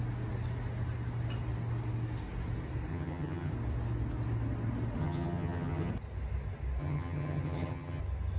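Steady low drone of road traffic on a highway close by. About two-thirds of the way through it deepens.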